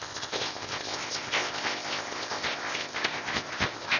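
Audience applauding: many hands clapping together in a steady, dense patter that starts suddenly.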